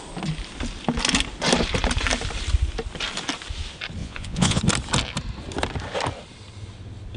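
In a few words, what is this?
handling noise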